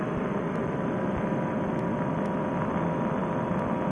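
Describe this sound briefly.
Paramotor's two-stroke engine and propeller running steadily in flight, with a few steady tones in the drone.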